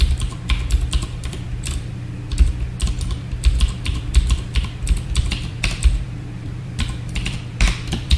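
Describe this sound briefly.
Typing on a computer keyboard: quick, irregular keystrokes with short pauses between runs, over a steady low hum.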